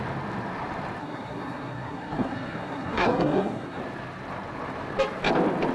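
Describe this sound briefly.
Heavy army truck engine running as the truck is driven up a ramp onto a railway flat wagon.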